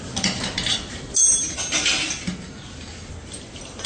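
Metal clinks of an open-end spanner on steel wheel nuts as a trolley wheel is being unbolted, with one sharp ringing clink about one and a half seconds in and lighter ticks after.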